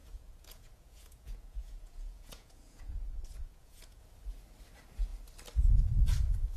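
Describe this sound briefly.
Trading cards handled and set down on a cloth-covered table: scattered light clicks and rustles.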